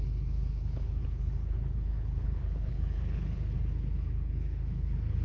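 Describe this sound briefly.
Steady low rumble of a 1997 Honda Accord Cielo heard from inside its cabin while moving slowly in traffic: engine and road noise.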